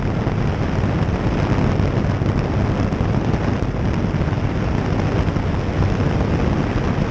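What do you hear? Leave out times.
Loud, steady wind rush buffeting the microphone of a camera mounted outside a One Design aerobatic plane, with the plane's engine and propeller running beneath it during the approach to land in a strong crosswind.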